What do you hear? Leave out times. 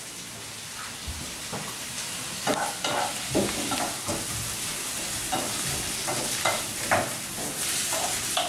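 Courgette pieces sizzling steadily as they fry in a pan, with a utensil scraping and tapping against the pan as they are stirred.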